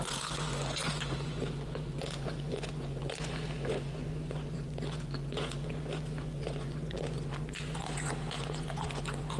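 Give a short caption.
Close-miked biting and chewing of roasted meat: irregular crunches and wet clicks of the mouth working, over a steady low hum.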